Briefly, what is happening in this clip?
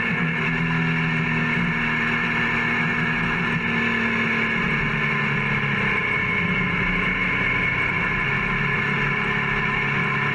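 Motorcycle engine running while riding, heard from a camera mounted on the bike, with wind and road noise. The engine note rises and falls as the throttle is worked.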